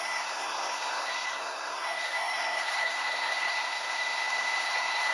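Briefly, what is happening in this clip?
Hand-held hair dryer running steadily, a continuous rush of air with a steady high whine, its nozzle held close against a dog's fur.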